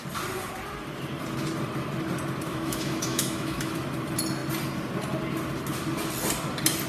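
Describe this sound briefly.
Hand tools clinking and knocking against motorcycle parts during maintenance, scattered metallic clicks over a steady low workshop hum.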